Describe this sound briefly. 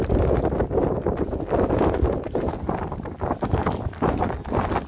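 Gusty wind buffeting the microphone on an exposed hilltop.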